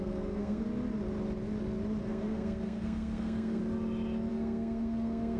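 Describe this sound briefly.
A motorcycle engine running steadily while riding, its pitch climbing slowly as it gains speed.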